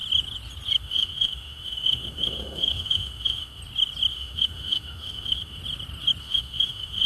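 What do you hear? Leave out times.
An insect, cricket-like, chirping steadily.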